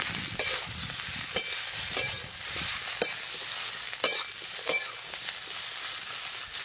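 Vegetables frying in oil in a metal kadai, sizzling steadily while a metal spatula stirs them, with irregular clinks and scrapes of the spatula against the pan about once or twice a second. The ginger and radhuni spice pastes are being fried in with the vegetables.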